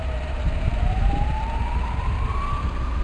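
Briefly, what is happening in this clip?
Emergency vehicle siren in a slow wail.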